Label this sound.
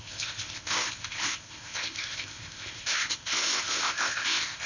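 packaging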